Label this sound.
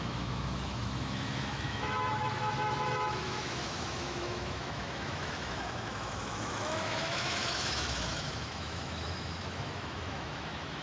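street traffic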